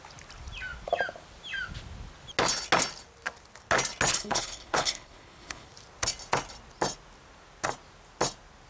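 Cleaver chopping lemongrass stalks and galangal on a thick wooden chopping block: about a dozen sharp, irregular chops starting about two seconds in, the first two the loudest.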